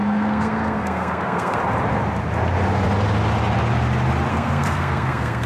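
Road traffic passing close by: engine hum and tyre noise swell in and stay loud, the engine note dropping in pitch about half a second in.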